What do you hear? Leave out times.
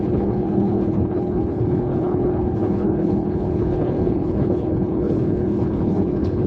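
Airbus A330-900's Rolls-Royce Trent 7000 turbofan engines running at takeoff power during the takeoff roll, heard inside the cabin beside the engine. It is a loud, steady rush of noise with several steady humming tones.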